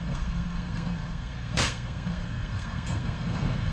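Steady low rumble of wind on the microphone, with one sharp crack a little under two seconds in.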